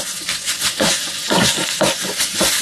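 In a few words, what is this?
stir-frying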